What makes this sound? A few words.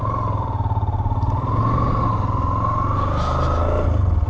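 motorcycle engine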